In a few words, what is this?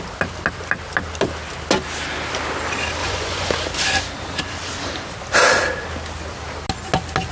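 wood chopping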